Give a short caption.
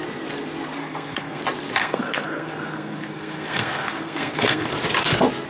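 A Scottish Straight kitten batting and biting a feathered wand toy. Scattered light taps, clicks and rustles sound as paws and toy hit the fabric floor.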